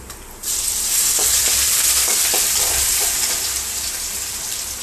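Crushed garlic and green chilli dropped into hot oil with spluttered mustard seeds and cumin for a tadka, in an aluminium kadhai: a loud sizzle starts suddenly about half a second in and slowly dies down. A few knocks of a steel ladle against the pan come in the loudest part.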